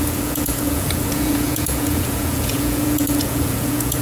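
Scattered clicks of computer keys typed one-handed, mostly in quick pairs, about six times, over a low steady hum.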